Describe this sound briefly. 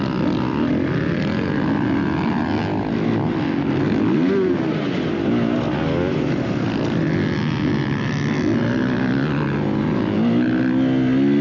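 Motocross bike engine heard from on board, its revs rising and falling again and again as it is ridden hard around the track.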